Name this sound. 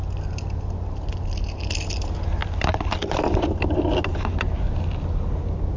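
kayak gear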